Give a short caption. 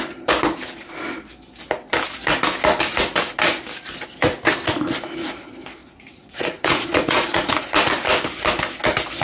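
A deck of cards being shuffled by hand.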